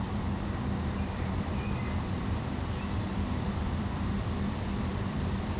Tezno, Maribor, Slovenia - by the dumpsters
behind the factory, by a set of dumpsters full of metal shavings. i was actually waiting for some overheard metal signs to creak again in the breeze, but the y never did.